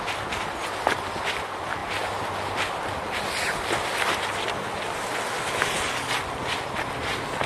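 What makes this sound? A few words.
footsteps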